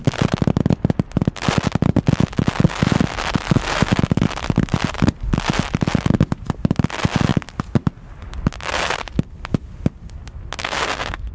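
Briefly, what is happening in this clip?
Fireworks going off.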